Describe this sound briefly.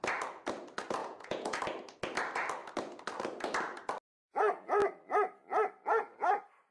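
A few slow, separate hand claps build into steady applause from a small group.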